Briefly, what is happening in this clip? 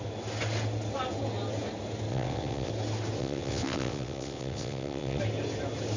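Steady low hum of a supermarket's background.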